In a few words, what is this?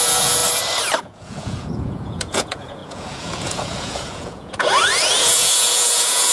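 track saw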